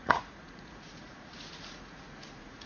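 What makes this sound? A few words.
stone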